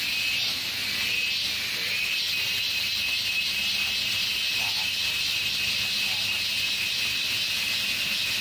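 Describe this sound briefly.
Forest insect chorus: a high, shrill, rapidly pulsing trill.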